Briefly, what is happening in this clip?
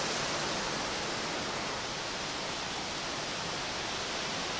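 A steady, even hiss of outdoor background noise.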